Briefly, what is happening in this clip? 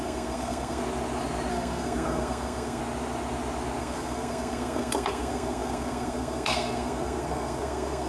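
Steady mechanical hum.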